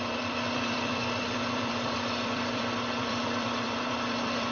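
Manual lathe running at a steady spindle speed of about 250 rpm, its motor and gearing giving a steady hum with one clear tone.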